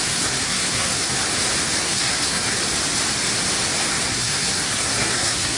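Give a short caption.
Waterfall in flood: a loud, steady rush of whitewater pouring over and around boulders.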